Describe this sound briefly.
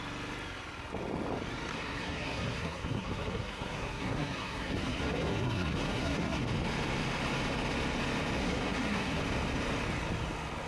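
Honda CRF250L's single-cylinder engine running under way, its pitch rising and falling as the bike speeds up and shifts, with wind and tyre noise, picked up by the bike-mounted dash cam's microphone.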